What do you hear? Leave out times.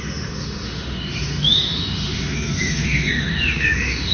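Many small birds chirping and twittering together, the chorus swelling and easing in waves, over a steady low hum.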